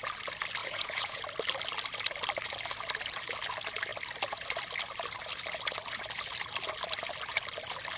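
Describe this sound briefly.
Small stream of water flowing and trickling steadily, a continuous bright babbling with little bass.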